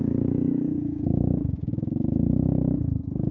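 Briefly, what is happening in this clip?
Small off-road vehicle engines running and revving unevenly with frequent throttle changes as the machines ride over rough snowy ground.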